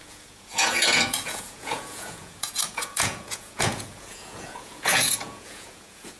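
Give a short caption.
Sheet-steel pieces clanking and scraping against a steel bench vise, in five or six separate bouts of sharp knocks and brief rattles.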